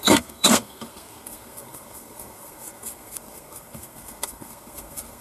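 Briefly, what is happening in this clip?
Cordless drill blipped on and off in two pairs of short bursts, spinning a wooden knob held in its chuck.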